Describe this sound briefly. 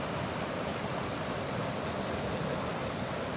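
Rushing water of a river running over small waterfalls and cascades.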